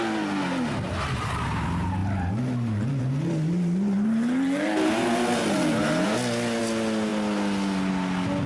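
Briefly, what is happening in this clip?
Porsche 911 rally car's flat-six engine revving hard at racing speed. Its pitch climbs and drops repeatedly with gear changes and lifts off the throttle.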